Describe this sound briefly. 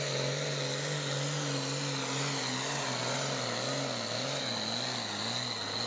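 Diesel pro stock pulling tractor running at full throttle under load while dragging the weight-transfer sled, with a steady high whistle over the engine note.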